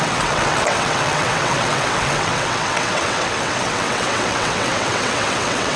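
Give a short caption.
Strong wind rushing.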